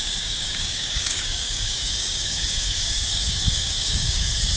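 Steady high-pitched insect chorus, a continuous buzz, with some low rumble on the microphone.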